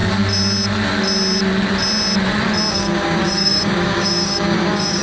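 Quadcopter brushless motors and propellers humming steadily in flight, heard close up from a camera on the frame, the hum shifting slightly in pitch. A short high beep repeats evenly about every three-quarters of a second over it.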